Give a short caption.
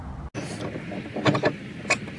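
A handful of sharp metallic clinks and taps as a stainless steel shaft coupler is slid onto a boat's propeller drive shaft and handled against the transmission flange. A steady low rumble comes before them.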